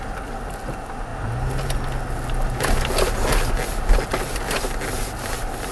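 Inside the cab of a Toyota Tacoma pickup crawling slowly over a dirt road: steady low engine and drivetrain hum. From about three seconds in comes a couple of seconds of crunching and crackling as the tyres roll over gravel and rocks, with one thump partway through as the truck jolts over a bump.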